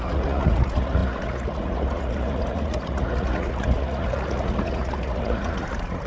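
Pedal-drive fishing kayak under way: water swishing and gurgling along the hull, over a steady low rumble.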